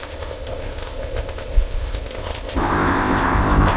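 Wind rumbling on the microphone while moving along a road, with a steady hiss that comes in suddenly about three seconds in.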